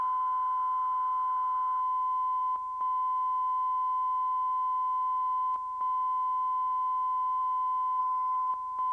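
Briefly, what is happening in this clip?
Channel 4 test-card line-up tone.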